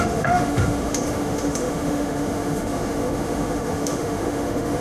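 Cumin seeds frying in hot oil and ghee, giving scattered faint crackles and ticks. A wooden spatula knocks against the pan twice in the first half-second.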